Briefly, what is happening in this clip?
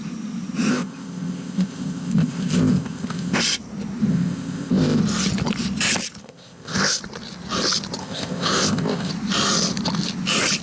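Amur tiger licking and rubbing against a small camera in a tree hollow: a run of irregular wet licks and scrapes right on the microphone, over a steady low hum.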